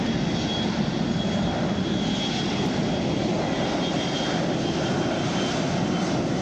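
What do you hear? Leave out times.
Boeing 737's CFM56 turbofan jet engines over a steady rumble as the airliner lands.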